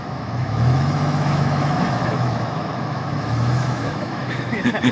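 Lifted pickup truck's engine pulling at low speed as the truck crawls up a dirt mound, revving up about a second in and then holding steady. A few sharp knocks near the end.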